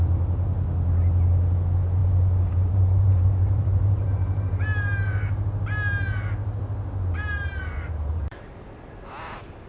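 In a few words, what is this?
bird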